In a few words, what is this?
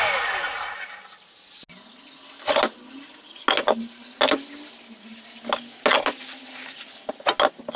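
bandsaw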